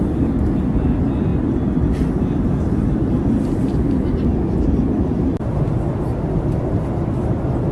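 Steady low rumble of an airliner's engines and airflow heard inside the passenger cabin, with one brief gap just past halfway.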